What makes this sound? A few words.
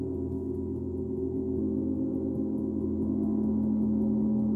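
gong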